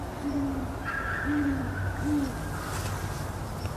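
Great horned owl hooting: four deep hoots, the middle ones longer, over a steady low hum.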